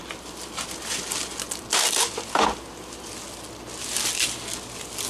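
Saran plastic cling film crinkling as it is pulled off the roll. About one and a half seconds in there are two loud short rasps, the second ending in a thump, as the sheet is torn free. A softer rustle follows as the film is handled.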